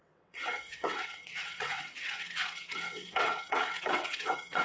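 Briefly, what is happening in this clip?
Dry coriander seeds, dals, cumin and dry red chillies being stirred in a dry non-stick pan while they roast.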